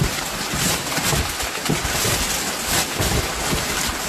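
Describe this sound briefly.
Plastic bags and cardboard packages being handled and unpacked.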